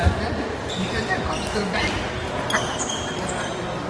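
Sports-hall sounds with indistinct voices of players and onlookers. A sharp thump comes just after the start and a smaller one about three-quarters of the way through, with short high squeaks in between, echoing in the large hall.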